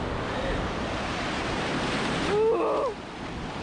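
Ocean surf washing and breaking in the shallows, a loud, even rush of foamy water. It cuts off abruptly about two and a half seconds in, leaving a quieter wash. A brief vocal cry sounds at the change.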